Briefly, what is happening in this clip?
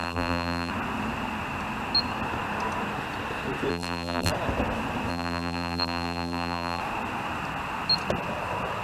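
Steady night-time background on a bowfishing boat.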